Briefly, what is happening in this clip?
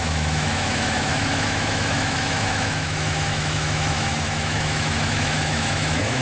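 Four-cylinder motorcycle engine idling with a vacuum gauge set connected for carburettor synchronisation.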